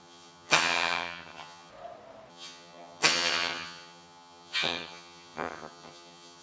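Sledgehammer blows on a hardened 36 mm socket used as a drift, knocking the old front hub bearing out of a Hyundai Accent's steering knuckle. Four ringing metal strikes, the first two loudest and spaced a couple of seconds apart, the last two closer together.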